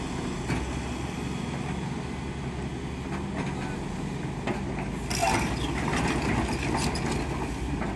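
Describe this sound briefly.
Volvo crawler excavator's diesel engine running steadily under hydraulic load while its rotating stone grab handles boulders.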